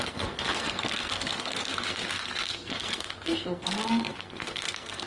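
A clear plastic bag full of soybeans being lifted and handled, its plastic crinkling continuously with many sharp crackles.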